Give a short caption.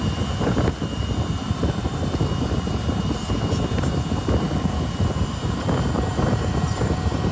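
Motorboat running fast, a steady rush of engine and churning wake water, with wind buffeting the microphone.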